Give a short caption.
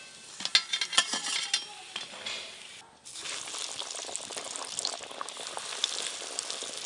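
Breadcrumbed chicken cutlets deep-frying in hot oil in a wok, sizzling and crackling steadily.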